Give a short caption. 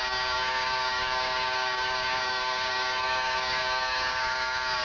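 Electric hair clippers running with a steady buzz while cutting line designs into short hair.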